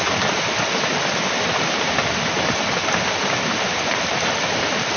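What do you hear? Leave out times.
Steady rain falling, an even hiss with the occasional sharp tick of a drop.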